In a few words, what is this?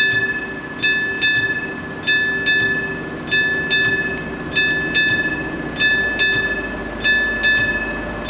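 crossing bell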